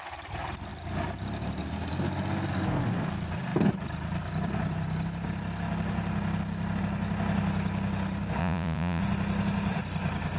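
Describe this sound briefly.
Sonalika DI-50 RX tractor's diesel engine working hard as it climbs out of the mud onto a bank.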